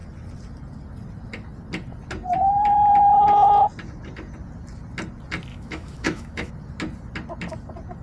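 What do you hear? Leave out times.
Backyard chickens.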